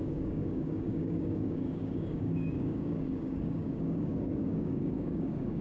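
Steady low droning hum with no speech over it.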